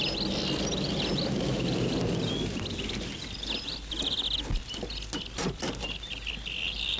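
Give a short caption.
Small birds chirping and twittering throughout.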